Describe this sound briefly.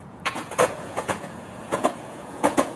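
Skateboard rolling on concrete with a steady rumble.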